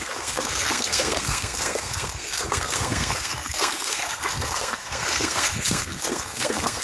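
Water sloshing and splashing as legs wade through a shallow, flowing river, with irregular rustling and a low rumble of wind and handling noise on the microphone.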